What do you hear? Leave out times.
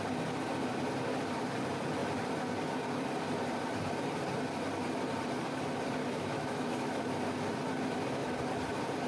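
Steady mechanical hum with an even rushing noise and a few faint held tones under it.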